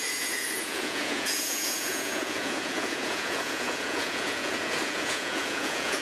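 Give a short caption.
Freight cars of a long CSX mixed freight train rolling past at speed: a steady rumble and clatter of steel wheels on rail, with a faint high wheel squeal at times.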